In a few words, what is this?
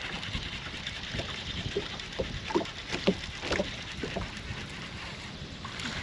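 fishing reel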